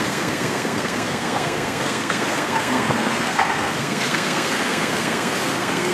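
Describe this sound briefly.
Flash mudflow of water, mud and debris rushing steadily past, a loud, even rush of flowing water.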